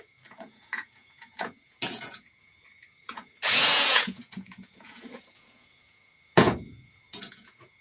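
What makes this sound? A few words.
power drill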